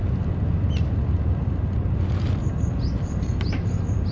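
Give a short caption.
A small bird calling in two bouts of quick, short, high chirps that slide down in pitch, over a steady low outdoor rumble.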